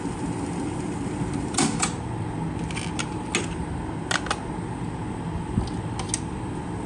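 Kenwood KX-400 cassette deck's piano-key transport: a loud clunk about one and a half seconds in as playback is stopped and a second click as the cassette is ejected, with the faint tape hiss stopping. A string of lighter clicks follows as the cassette is lifted out and the cassette door is handled.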